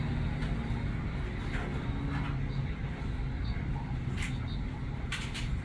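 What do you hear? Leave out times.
2013 Bell helicopter's turbine engine and main rotor running on the helipad: a steady low rumble.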